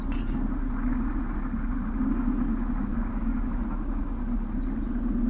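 A steady low rumble with a fainter hiss above it, even throughout, with no tune or rhythm, like an engine or machine running; a brief faint click about half a second in.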